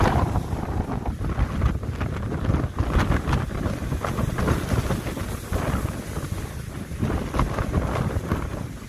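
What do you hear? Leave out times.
Strong gale buffeting the microphone in gusts, over the rush of heavy storm surf breaking against a sea wall.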